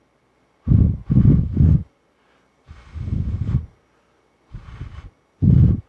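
Breath puffed straight onto an Arcano ARC-MICAM electret condenser shotgun microphone fitted with its standard foam windscreen, picked up as low rumbling wind-noise bursts. It is a wind-noise test of the foam. There are several short puffs, with a longer one about two and a half seconds in.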